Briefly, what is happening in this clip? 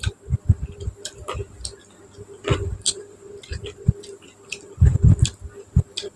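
Close-up eating sounds: irregular wet clicks and smacks of chewing chicken curry with rice, with a few soft low thumps as fingers work the food in steel dishes.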